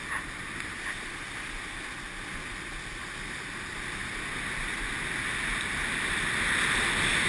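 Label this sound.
water ski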